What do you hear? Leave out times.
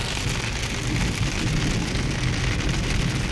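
Heavy rain beating on a car's windscreen and roof, heard from inside the cabin over the car's steady low engine and road hum.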